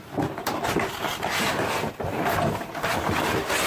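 Cardboard box being opened by hand: rustling and scraping of the cardboard, with a few dull knocks, one about half a second in and another about two and a half seconds in.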